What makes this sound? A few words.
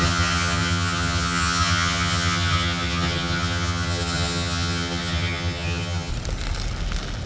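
outdoor ambience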